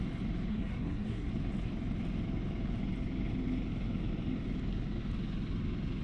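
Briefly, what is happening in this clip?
Calico cat purring, a steady low rumble close to the microphone while it is scratched and petted.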